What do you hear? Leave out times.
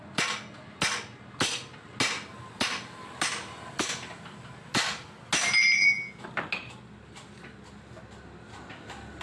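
A hand hammer striking the steel frame of a Honda CD70 motorcycle to straighten it after accident damage.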